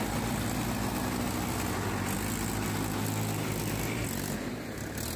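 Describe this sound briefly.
Diesel tractor engines, a Mahindra and an Eicher 380, working hard under load as the stuck Eicher is dragged out of mud.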